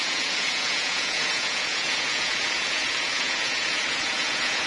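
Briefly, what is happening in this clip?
Homemade band sawmill running steadily, its blade sawing through a hard teak log.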